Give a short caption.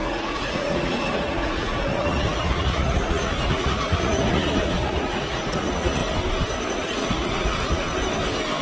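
Traxxas XRT 8S RC monster truck running hard on dirt: the brushless electric motor and drivetrain whine steadily under the rush of spinning tyres and flung dirt, the whine shifting in pitch as the throttle changes.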